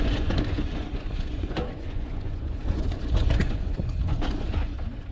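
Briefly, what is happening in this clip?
Polygon Siskiu T7 mountain bike ridden fast down a dirt trail: a loud rush of wind and tyre noise with rattles and knocks from the bike over rough ground.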